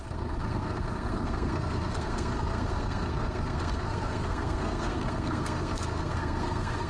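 Honda 30 hp four-stroke outboard motor running steadily at trolling speed. Two light clicks come about five seconds in.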